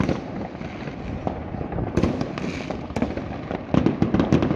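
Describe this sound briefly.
Fireworks going off in many places across a city at once: a continuous barrage of overlapping bangs, crackles and pops, with louder, sharper reports standing out now and then.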